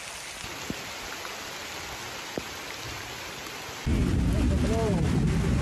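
Steady rain falling, with a few faint ticks. About two-thirds of the way in, a sudden loud, low rumble takes over.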